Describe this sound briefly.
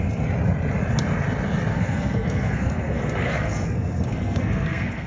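Gas blowtorch roaring steadily as its flame singes the fur off squirrel carcasses.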